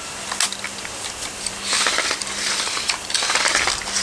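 Ink line reel (먹통) being cranked, its line drawn back and forth through the ink-soaked reservoir to ink the line: a sharp click about half a second in, then a run of fast small clicks and scratchy rattling from about two seconds in.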